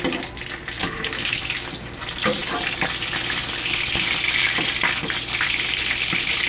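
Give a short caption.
Fish frying in hot oil in a wok.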